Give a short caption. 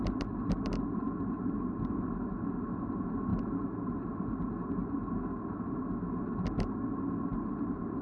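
Steady wind and rolling noise of a moving bicycle on the camera's microphone.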